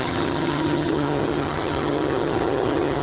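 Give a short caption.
Handheld electric sheet-metal shear running as it cuts sheet metal: a steady motor hum with a constant high whine.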